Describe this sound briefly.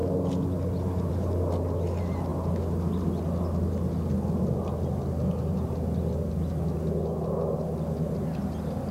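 A motor or engine running steadily, a low even hum with no change in speed.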